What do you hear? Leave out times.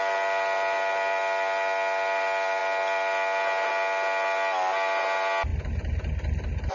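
Homemade RC excavator's hydraulic pump running with a steady whine.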